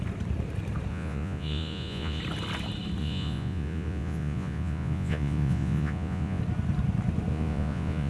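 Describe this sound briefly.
Steady low wind rumble on the microphone, with a few short splashes of a hooked fish thrashing at the water's surface.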